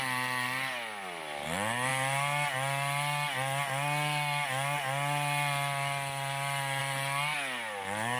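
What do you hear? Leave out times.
Large two-stroke chainsaw running at high revs, cutting wood.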